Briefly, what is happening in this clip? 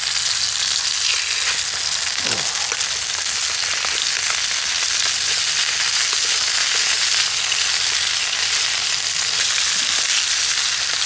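Thick burgers sizzling in a Trangia frying pan over its spirit burner: a steady frying hiss, with a few brief clicks.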